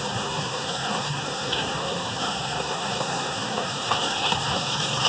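Battered potato slices (aloo pakoras) frying in oil in an iron karahi: a steady sizzle, with crackling growing busier near the end as a spatula moves them.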